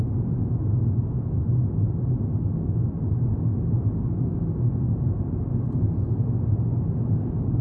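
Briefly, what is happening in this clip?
Steady low rumble of a car driving through a road tunnel, heard from inside the cabin: engine and tyre noise with an even low hum.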